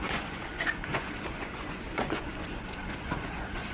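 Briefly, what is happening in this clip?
Unboxing noises at double speed: a cardboard box being handled and its flaps opened, with scattered clicks and knocks.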